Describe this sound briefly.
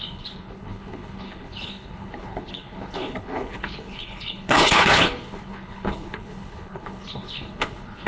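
Irregular metal clicks and clinks of a T-handle socket wrench loosening the nuts that hold a fuel pump motor in the top of a fuel tank.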